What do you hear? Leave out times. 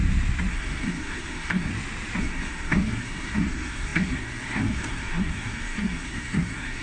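Funicular cliff railway car running on its steep track.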